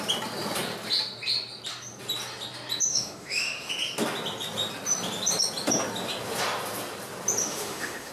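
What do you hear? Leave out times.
European goldfinches twittering and chirping, several birds at once in quick, overlapping bursts, with wing flutters as they fly between perches.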